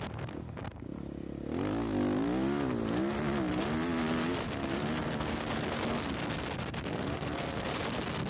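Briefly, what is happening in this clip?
2015 Yamaha YZ250F's four-stroke single-cylinder engine revving up and down as the bike rides a motocross track, the pitch climbing and falling over and over.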